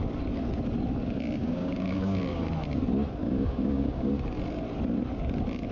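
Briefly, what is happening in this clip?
Off-road dirt bike engine running and revving up and down continuously while being ridden, its pitch rising and falling with the throttle.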